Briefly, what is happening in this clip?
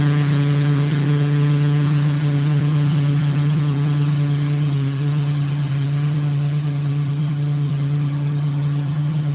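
Walk-behind gas lawn mower engine running steadily while mowing grass, growing gradually fainter as the mower moves away.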